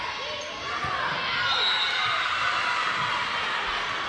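Volleyball rally on a gym court with the ball being struck, then cheering and shouting from players and spectators that swells about a second in as the point is won.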